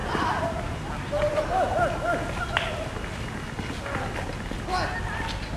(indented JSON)
{
  "title": "Shueilin Township, Yunlin - Elementary School",
  "date": "2012-01-23 16:48:00",
  "latitude": "23.54",
  "longitude": "120.22",
  "altitude": "5",
  "timezone": "Asia/Taipei"
}